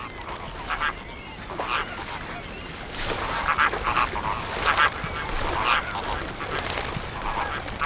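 A flock of American flamingos honking, many goose-like calls overlapping, growing busier and louder about three seconds in.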